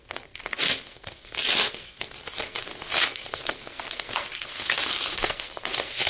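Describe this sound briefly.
Plastic carrier bag and gift-wrapping paper crinkling and rustling in irregular bursts as a present is unwrapped by hand, with some tearing of the paper.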